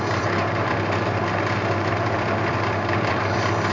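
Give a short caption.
Rough opal being ground on a wet 600-grit diamond wheel.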